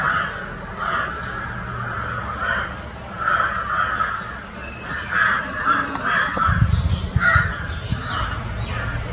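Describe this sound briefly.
Crows cawing over and over, with short harsh calls overlapping one another.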